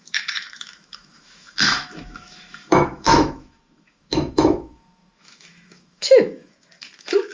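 Egg knocked several times against the rim of a small glass bowl. Some knocks leave a brief glassy ring, and a few softer cracks of the shell being broken open follow near the end.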